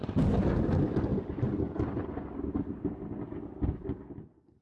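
A thunderclap that breaks suddenly, crackling, then rumbles and fades away over about four seconds.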